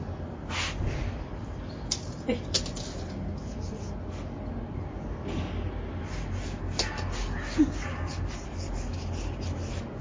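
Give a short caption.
Scattered brief hisses, light scrapes and clicks of spray-paint work: a short spray burst and tools and paper handled on the painting, over a low steady hum.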